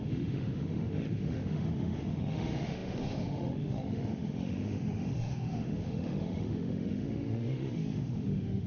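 Motocross dirt bike engines running and revving on the track, rising and falling in pitch as the riders work the throttle.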